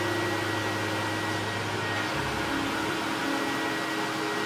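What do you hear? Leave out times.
Carpet extractor's vacuum motor running steadily with a high whine as its wand is pulled across car floor carpet, sucking up water and dirt.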